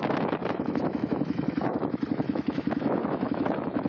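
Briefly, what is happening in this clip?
Full-size Ford Bronco's engine working steadily under load as it climbs a steep dirt hill track, with wind buffeting the microphone.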